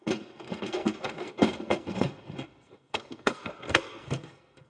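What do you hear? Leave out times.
A plastic tray being handled and fitted to the underside of a wall-mounted retractable vacuum reel.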